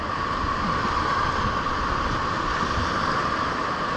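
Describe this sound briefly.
Whitewater rapids rushing steadily, with wind buffeting the microphone in irregular low thumps.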